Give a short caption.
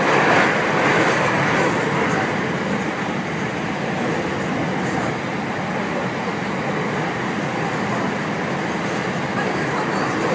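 Running noise inside a 521 series electric train: a steady rumble and rush from the moving car.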